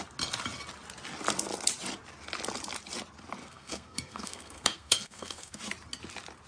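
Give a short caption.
Slime being squeezed and kneaded by hand, giving dense crackling and popping clicks: first a green slime with a cracked, hardened pink crust, later a red jelly slime packed with small beads.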